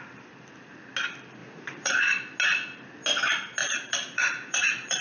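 Metal spoon knocking and scraping against a ceramic bowl as thick meat sauce is worked out of it: one sharp clink about a second in, then a quick run of about ten clinks, roughly three a second.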